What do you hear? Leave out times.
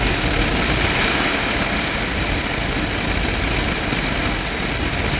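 Motorcycle running along a road, its engine blended with the rush of wind over the microphone as a steady noise, growing gradually louder over the first two-thirds.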